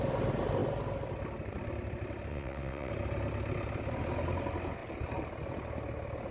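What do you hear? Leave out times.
Diesel engines of a JCB 3DX backhoe loader and farm tractors running and working. The engine sound changes abruptly several times.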